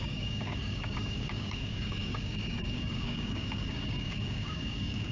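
A few faint clicks and taps of a screwdriver and plastic as the back cover of a CRT television is worked loose, over a steady low hum and a thin, steady high-pitched tone.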